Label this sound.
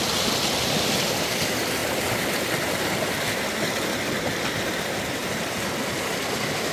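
running water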